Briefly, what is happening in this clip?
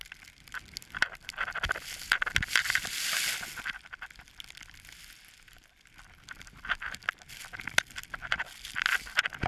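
Skis carving and sliding through deep powder snow, mixed with wind buffeting and rustling on the microphone. The sound comes in uneven surges of hiss and crackle as the skier makes turns down the chute.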